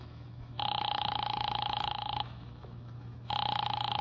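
Telephone ringing twice: a buzzy ring of about a second and a half, a pause, then a second ring starting near the end, as a call goes through to the other end.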